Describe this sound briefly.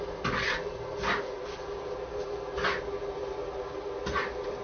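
Metal spatula scraping against a large wok while fried rice is scooped out, about six short scrapes at uneven intervals over a steady hum.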